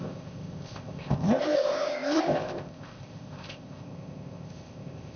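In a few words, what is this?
humming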